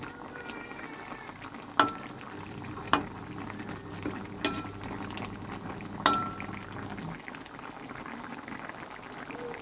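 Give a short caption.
Chicken and potato curry simmering in a wok, bubbling steadily, with sharp clicks now and then over a low hum.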